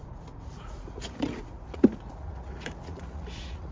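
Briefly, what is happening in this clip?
A small hand ratchet working a threaded fitting out of a rubber air-intake elbow: scattered clicks and knocks.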